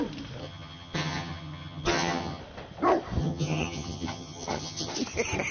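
Dog vocalizing, with two sharp firework bangs about one and two seconds in, the second the loudest.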